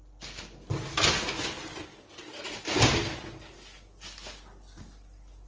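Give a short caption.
Packaging being handled by hand.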